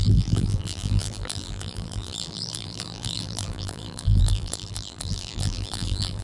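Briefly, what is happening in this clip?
Small birds chirping busily and continuously in the background.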